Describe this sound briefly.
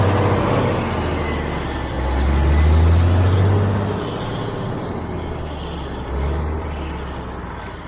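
Heavy truck engine sound, dubbed over a toy truck.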